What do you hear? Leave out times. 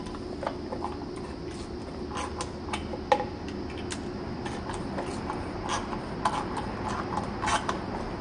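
Irregular metallic clicks and ticks from a hand tool working the acorn nuts and studs off a Honda B18C1 valve cover. The nuts are binding on their studs and turning them out together. A steady low hum runs underneath.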